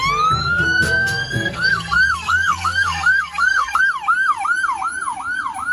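Ambulance siren responding on a call. About a third of half a second in, it starts a rising wail that climbs for nearly two seconds, then switches to a fast yelp of about three up-and-down sweeps a second.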